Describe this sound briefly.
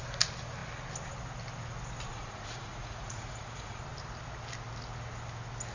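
Airsoft guns firing sharp pops. Single shots come first.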